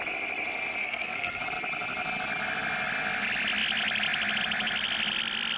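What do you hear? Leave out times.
Heavily distorted, digitally processed audio.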